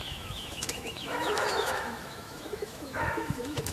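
Pigeons cooing in low, wavering tones, with two short stretches of rushing noise, the first about a second in and the second near the end.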